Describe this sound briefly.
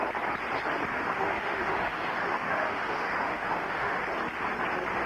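Audience applauding, a steady spatter of many hands clapping.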